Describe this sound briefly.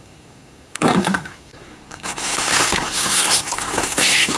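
Plastic and cardboard packaging crinkling and tearing as it is opened by hand.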